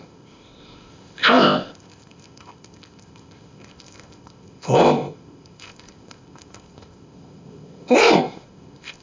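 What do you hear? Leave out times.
Small dog coughing.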